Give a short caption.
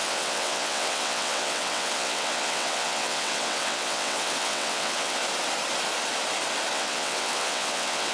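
Mountain stream cascading over boulders in small waterfalls: a steady rushing of white water.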